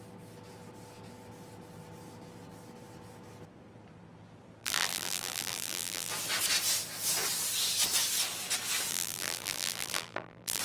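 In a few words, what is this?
sander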